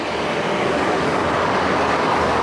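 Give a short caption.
Street traffic with a bus driving past.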